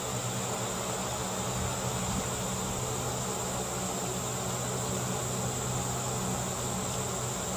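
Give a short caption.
Electric blow-off fan running steadily with a low hum, under a constant high-pitched insect drone.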